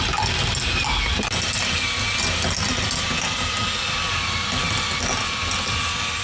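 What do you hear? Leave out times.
K'nex ball machine running: plastic balls clicking and clattering along the tracks and lifts over the steady whirring rattle of the lift mechanisms, with frequent sharp clicks.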